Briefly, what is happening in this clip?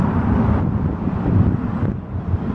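Wind buffeting the microphone over the steady running noise of a passing paddle boat.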